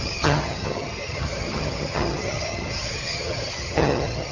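Small model race cars running on a carpeted track, a steady high whine throughout. Two sharp knocks, about half a second in and near the end.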